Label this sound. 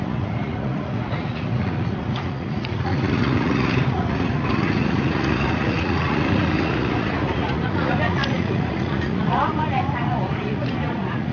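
traffic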